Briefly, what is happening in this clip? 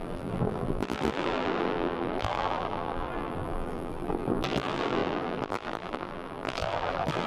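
Aerial shells of a professional fireworks display bursting overhead in quick succession: a running series of sharp bangs, each trailed by a rush of noise.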